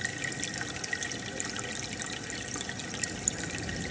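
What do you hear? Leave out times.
Aquarium filter outflow and air bubbles, a steady trickling and bubbling of water with many tiny pops.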